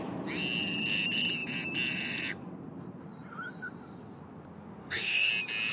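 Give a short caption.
A big airplane passing overhead.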